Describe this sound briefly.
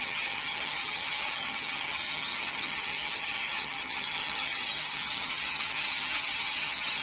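Large vertical band saw sawmill cutting through a long meranti log: a steady machine drone with a high whine and sawing noise.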